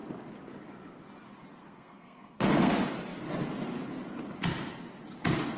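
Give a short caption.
Aerial firework shells bursting one after another.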